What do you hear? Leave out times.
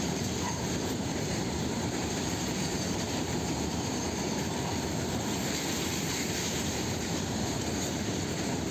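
Freight train of bogie oil tank wagons rolling past close by: a steady, loud rumble of steel wheels on rail with clacking over the rail joints and a thin, high wheel squeal above it.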